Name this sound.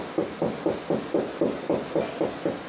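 mallet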